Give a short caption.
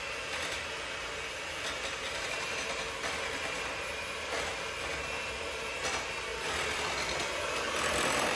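Electric hand mixer running, its beaters whisking thin, liquidy cake batter in a glass bowl.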